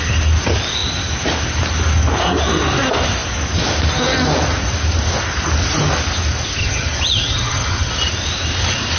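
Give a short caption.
Steady high-pitched drone of insects, with scattered rustles and snaps of weeds and debris being pulled up and gathered by hand in the grass.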